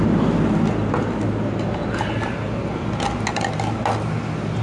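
Tableware clinking on a table: a single sharp tap about a second in, then a quick cluster of clicks and taps near the end, over a steady low hum.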